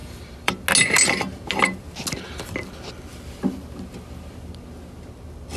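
Metal workshop handling sounds at a vise and drill press: a quick cluster of sharp clinks and rattles about a second in, then a few lighter knocks. The drill is not running.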